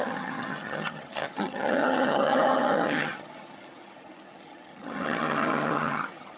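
Lions growling over a giraffe calf they have pulled down, in three loud bursts, the longest and loudest about one and a half seconds in.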